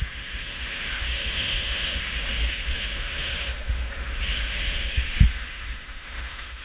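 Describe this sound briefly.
Skis sliding and carving on packed snow, a steady hissing scrape, with wind rumbling on the microphone.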